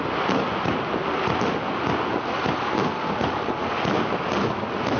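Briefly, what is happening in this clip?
Aerial firework shells bursting in a dense barrage.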